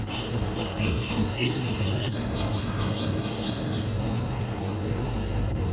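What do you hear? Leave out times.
Steady high insect drone with a bird calling over it. The bird gives a chattering run of chirps.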